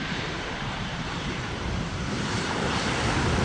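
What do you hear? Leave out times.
Boeing 737-300 freighter's CFM56-3 jet engines on the landing roll after touchdown.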